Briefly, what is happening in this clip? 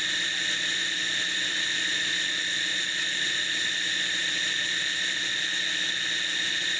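Food processor motor running steadily with a high whine, blending garlic as oil and lemon juice are streamed in to emulsify it into a thick, mayonnaise-like toum.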